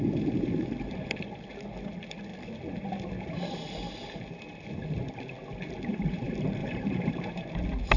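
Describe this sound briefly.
Scuba diver breathing through a regulator underwater.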